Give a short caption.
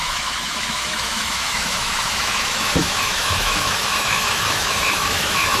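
Water pouring from a culvert pipe and splashing onto rocks, a steady rush.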